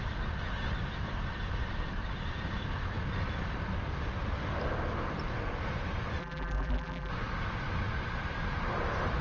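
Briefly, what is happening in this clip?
Hankyu 7000-series electric train running steadily between stations, heard from inside the train behind the driver's cab: a continuous rumble of wheels on rail and running gear, with a faint steady high whine over it.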